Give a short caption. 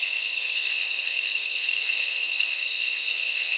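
A chorus of katydids calling at night: a steady, unbroken high-pitched drone.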